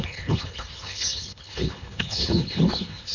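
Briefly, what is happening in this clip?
Farm animals making short, low calls, about nine of them at irregular intervals.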